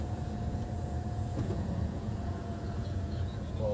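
Hyundai Creta's electric sunroof motor running with a steady whine over a low cabin rumble, pausing with a click about one and a half seconds in and then starting again.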